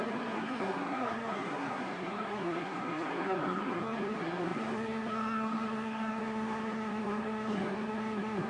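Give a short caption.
Inside a JR East 205 series electric motor car, the MT61 traction motors and gearing whine steadily over the rumble of wheels on rail as the train runs at speed. The whine's pitch eases very slightly lower.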